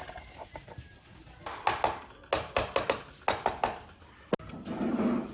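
Metal housing parts of an electric planer's motor clicking and clinking together as the armature and end cap are fitted into the housing. There are about ten sharp clicks over two or three seconds, some in quick pairs, then a short scraping rustle near the end.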